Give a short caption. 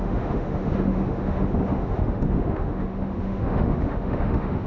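Wind rushing over the microphone aboard a motorized outrigger boat (bangka) under way, over a steady low engine drone and water splashing off the outrigger float.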